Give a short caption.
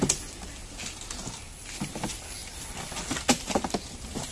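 Scattered soft rustles and clicks from a large homemade hand fan, panels of light fish-carton board on a bamboo pole, being swung back and forth through the air.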